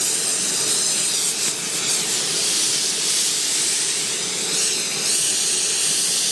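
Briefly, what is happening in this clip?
Gas torch flame hissing steadily as it preheats a steel die block before hardface welding.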